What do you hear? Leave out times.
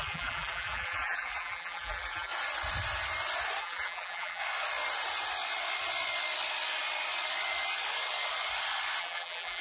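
Titan long-reach pole hedge trimmer running steadily, its blades cutting into a thick, dense hedge.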